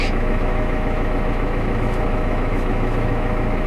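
Valtra tractor running while driving across a field, heard from inside the cab: a steady low drone with a faint steady whine above it.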